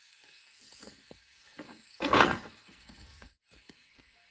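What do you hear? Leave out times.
Bamboo-building work: scattered light knocks and handling noises over a steady high hiss.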